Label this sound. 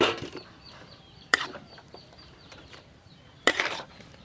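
spatula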